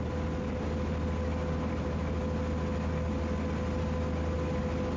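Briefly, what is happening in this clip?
Tour boat's engine running steadily, a constant low hum with a steady whining tone above it and an even hiss.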